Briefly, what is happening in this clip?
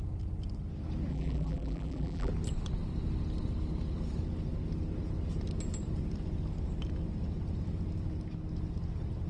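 Fishing boat's engine running steadily with a low hum.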